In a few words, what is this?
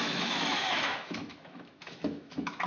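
scraping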